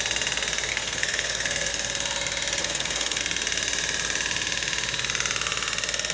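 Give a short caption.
Hammer drill hammering steadily.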